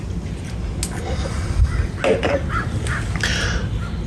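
A man taking a quick sip from a drink: faint handling and drinking sounds, with a soft thump and then a sharp click about two seconds in.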